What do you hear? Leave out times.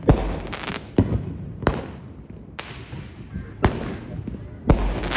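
Consumer aerial fireworks firing shot after shot.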